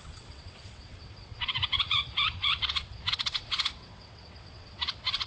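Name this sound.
bulbul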